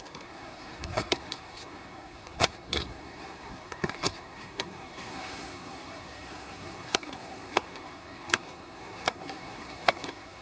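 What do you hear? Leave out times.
Knife chopping shallots on a thin plastic cutting board: a dozen or so sharp taps, some in quick pairs.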